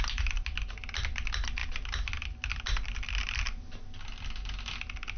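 Typing on a Keychron Q1 Pro mechanical keyboard with spherical keycaps and switches taken for linear: a quick run of keystrokes with two short pauses, about two and three and a half seconds in.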